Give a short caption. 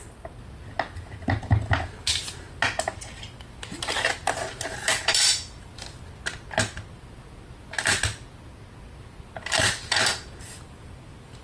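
Scattered clicks, knocks and short rustles of plastic stamping supplies being handled: a clear stamp on an acrylic block and a plastic ink pad case.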